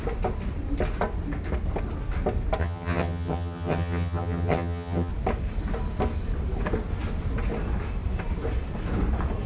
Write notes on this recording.
On the platform waiting for the train, Binaural recordings, Sony PCM D50 + Soundman OKM II